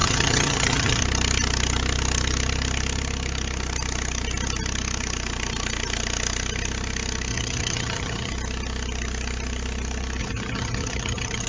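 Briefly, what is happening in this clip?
Engine of a 1940 International Harvester T-9 crawler tractor running steadily as the crawler pulls a snow drag along a trail. It fades gradually as the machine moves away.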